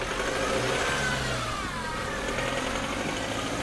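Motor vehicle engine running and revving, with a whine that rises and falls a second or two in.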